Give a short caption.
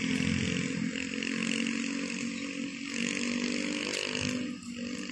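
A small engine running steadily.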